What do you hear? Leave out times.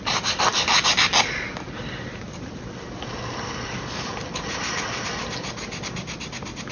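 Small hand file rasping against a plastic model ejection seat, filing off molded-in seat belts.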